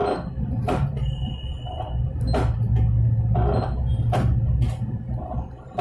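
Fingertip taps on a Canon imageRUNNER copier's touchscreen control panel: four short sharp clicks, roughly one every one and a half to two seconds, over a low steady hum.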